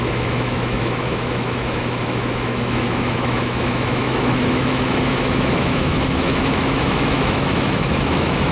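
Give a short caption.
Suzuki GSX-S1000GT's inline-four engine running steadily with the bike under way, over a steady rush of wind and road noise.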